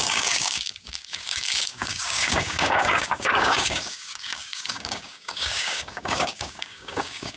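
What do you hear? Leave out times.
Hardcover picture book being opened and its pages turned by hand.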